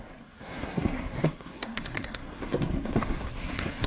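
Mountain bike rolling down a dirt singletrack: tyre, trail and frame noise that grows louder about a second in as it picks up speed, with a quick run of sharp clicks about two seconds in and scattered small knocks.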